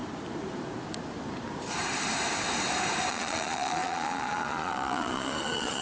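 E233-series electric train moving along the platform over a low rumble of wheels on rail. Its motors whine in a tone that rises and then falls in pitch, then settle into steady high tones near the end.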